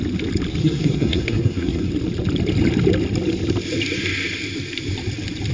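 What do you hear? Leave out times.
Scuba diver's breathing through the regulator, heard underwater through the camera housing: a muffled low rumble of bubbles that swells and ebbs.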